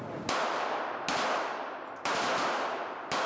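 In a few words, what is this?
pistol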